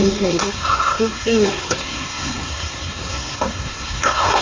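Fish pieces sizzling in hot oil in a steel kadhai, stirred with a steel ladle that clinks against the pan several times.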